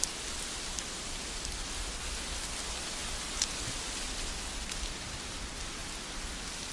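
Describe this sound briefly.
Steady heavy rain falling, with scattered sharp drops striking close by and a low rumble underneath.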